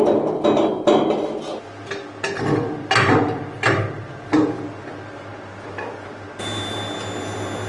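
A series of sharp metal knocks and taps as stainless steel parts are fitted into place. About six and a half seconds in, a TIG welding arc starts and runs steadily, a low hum with a thin high tone over it.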